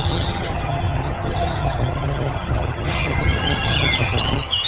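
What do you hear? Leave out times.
Songbirds singing, a run of short chirps and trills from more than one bird, over a steady low rumble.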